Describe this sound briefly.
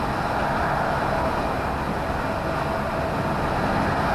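Steady engine and tyre noise of a lorry cruising at road speed, heard from inside the cab, with a low rumble that swells and eases gently a few times.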